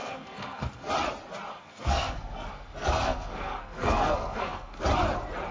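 A group of voices yelling in repeated bursts, about once a second. A heavy low rumble joins in about one and a half seconds in.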